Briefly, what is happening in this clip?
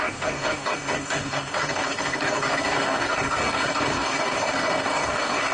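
Milling machine face mill taking a light cut across steel angle iron: a steady, fast rhythmic chatter of the cutter's teeth on the metal.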